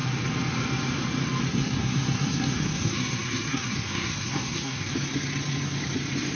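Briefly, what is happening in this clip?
Diesel locomotive hauling a long train of fuel tank wagons past at close range.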